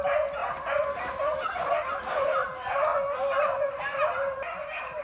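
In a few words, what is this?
beagles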